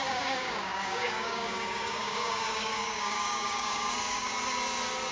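Radio-controlled racing boats running at speed on the water, their motors making a steady high whine, with several motor pitches layered together. This is the milling before a race start, when the boats circle until the countdown.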